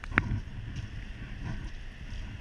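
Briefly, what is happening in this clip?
Boots walking over wet beach cobbles and pebbles, a dull thud with each step, over a steady rush of wind.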